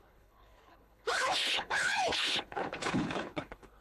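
Loud, high-pitched vocal yells: two long shouts starting about a second in, then a choppy run of shorter sharp sounds, with another shout just at the end.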